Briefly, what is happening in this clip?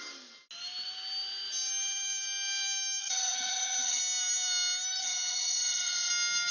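A few sharp shots from a pneumatic nail gun.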